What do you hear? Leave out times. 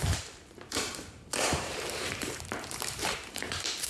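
Glossy slime with small foam beads being pressed and squeezed by hand, giving repeated sticky crackles and sharp pops in clusters.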